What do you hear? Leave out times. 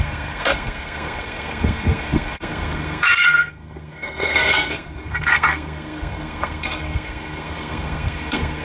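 Metal engine parts and tools being handled, with scattered clinks and knocks.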